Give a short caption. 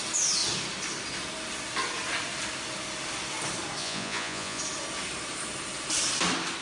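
Cement roof tile pressing machines running with a steady machine hum and sharp metallic clanks. A few clanks come scattered early on.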